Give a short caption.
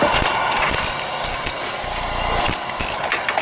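Small spinning reel being cranked and the ice rod handled while a hooked fish is brought up through the hole: irregular sharp clicks and light rattles over a faint steady hiss.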